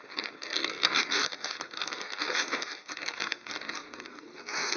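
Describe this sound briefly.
Wrapping paper being torn and crinkled as a child rips open a gift.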